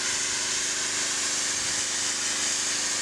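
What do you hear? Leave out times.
High-pressure washer set up for wet sandblasting (500 bar, 22 L/min).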